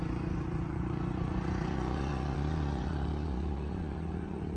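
A vehicle engine running steadily with a low hum, slowly growing fainter.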